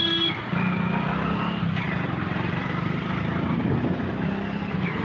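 Scooter engine running in city traffic, with road noise around it. A vehicle horn sounds briefly right at the start.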